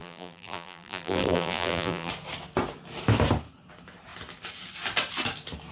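Cardboard mailer box and its packing being opened and rummaged through: irregular rustling and scraping, loudest about a second in and again about three seconds in.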